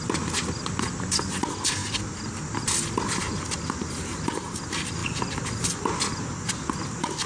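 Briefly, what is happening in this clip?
Tennis rally on a hard court.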